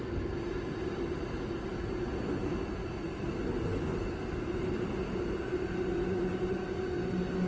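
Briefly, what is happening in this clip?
Subway train running, heard from inside the car: a steady rumble of wheels on rail with a sustained whine.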